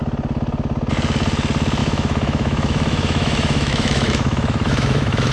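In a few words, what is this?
motorcycle engine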